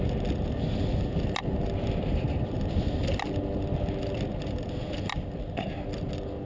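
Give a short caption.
Bicycle rolling along a paved path: steady tyre and wind noise.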